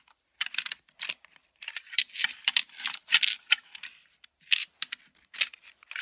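Hard plastic clicking and clattering as a small plastic coin-trick holder is handled and its pieces slid apart: an irregular run of quick clicks, busiest in the middle.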